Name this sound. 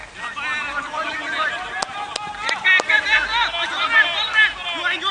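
cricket bat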